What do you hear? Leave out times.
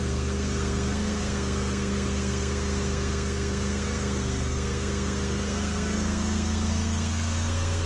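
Katech 427 LT1 V8 running a full-power engine-dyno pull. It is loud and steady, and its pitch rises slowly and evenly as the engine sweeps from about 3,000 to about 7,000 rpm.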